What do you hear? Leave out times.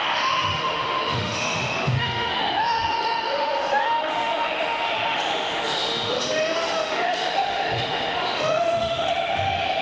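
Basketball game in a hall: the ball bouncing on the wooden court and players' voices calling out.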